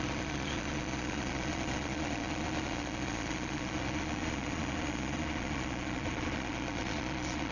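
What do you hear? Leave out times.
Backhoe loader's engine running steadily.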